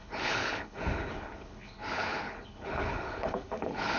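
A man's breathing, faint puffs of breath roughly once a second, picked up close on a clip-on microphone, with a few sharp clicks of small parts being handled about three and a half seconds in.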